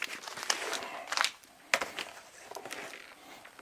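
Album sleeves and cardboard rustling and crinkling as records are slid out from a packed shelf, with a few sharp clicks and knocks, the sharpest about two seconds in, then quieter handling.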